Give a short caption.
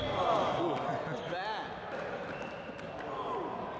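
A basketball bouncing on a hardwood gym floor during a pickup game, with the knocks echoing in a large gym.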